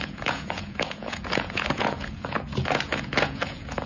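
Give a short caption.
Paper and tape crinkling in quick irregular crackles as a tape-covered paper squishy cube is pressed and squeezed in the hands.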